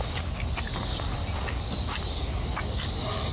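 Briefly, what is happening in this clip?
A steady insect chorus, with soft rustling and a few light clicks as cotton twill clothing is handled and lifted out of a cardboard box.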